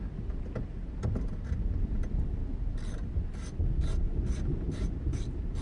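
Hand ratchet clicking as it turns down a 7 mm trim bolt, in an even run of about three clicks a second through the second half, with a few single clicks before that. A steady low rumble of rain and storm noise runs underneath.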